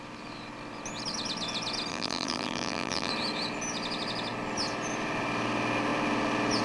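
A lorry's engine running steadily and growing louder as it approaches, with birds chirping over it, mostly in the first half. The sound cuts off suddenly near the end.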